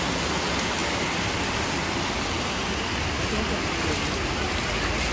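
Heavy rain pouring steadily onto flooded streets, an even hiss that holds without let-up.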